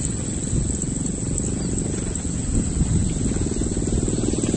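Steady, high-pitched insect chirring that holds one unbroken tone throughout, over a low rumble.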